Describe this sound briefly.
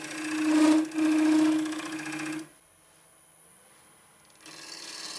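A gouge cutting alligator juniper spinning on a wood lathe.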